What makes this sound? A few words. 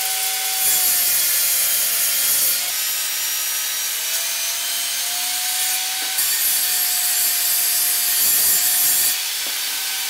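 table saw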